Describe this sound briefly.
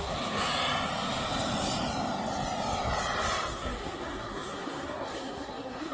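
Turbine engine of a Mephisto RC jet model, a loud whine with a high whistle as the jet makes a fast pass.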